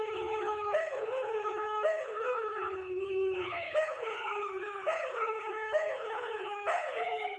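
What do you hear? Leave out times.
Siberian huskies howling together, their calls swooping up and down in pitch and overlapping.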